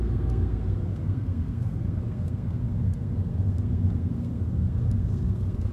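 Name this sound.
car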